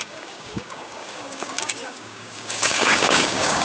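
A few faint ticks, then from about three seconds in a louder rustling and scuffing of tent fabric and plastic sheeting as someone climbs into the tent.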